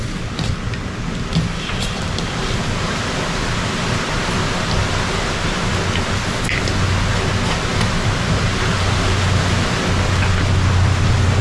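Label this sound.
rumble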